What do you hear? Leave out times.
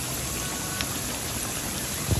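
Steady rush of flowing river water.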